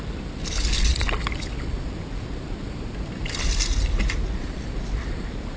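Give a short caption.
A hooked bass thrashing at the water surface, three short splashes as it jumps and shakes on the line.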